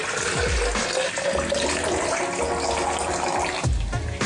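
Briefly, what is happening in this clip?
Water poured from a glass pitcher into a tall clear plastic Barbie Color Reveal cylinder, with a splashing pour and a note that rises in pitch as the tube fills.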